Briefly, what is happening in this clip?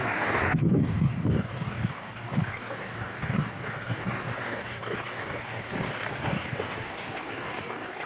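Borewell outlet pipe pouring a strong stream of water into a concrete tank: a steady splashing rush.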